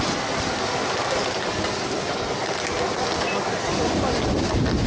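Lithium-ion battery pack burning in an open steel container: a steady rush of flame with a few crackles about halfway through, growing louder near the end.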